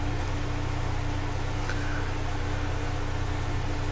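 Steady low hum with a faint constant tone above it and a light hiss, unchanging throughout.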